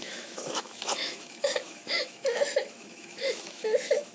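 Light clicks and taps of dolls being handled against a plastic dollhouse, with a child's short wordless vocal sounds in the second half.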